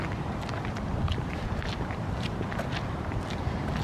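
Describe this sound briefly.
Footsteps on a concrete walkway: irregular taps and scuffs of people walking.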